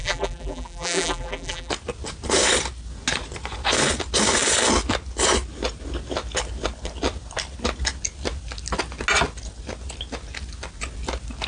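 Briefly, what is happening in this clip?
Close-miked mouth sounds of a person eating instant ramen: noodles slurped in short, sharp bursts between wet chewing.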